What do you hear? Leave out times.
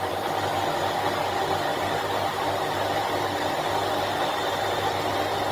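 1988 Miele WS 5406 commercial front-loading washing machine running with water in the drum: a steady mechanical hum with several held tones over a noisy rush. No start, stop or change in pace.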